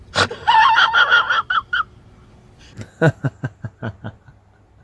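A shrill, cackling laugh for about a second, then a man laughing in a run of short, quick breaths that slow and fade.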